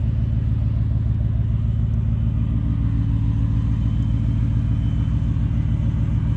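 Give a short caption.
Whipple-supercharged 5.0 Coyote V8 of a Ford F-150 idling steadily.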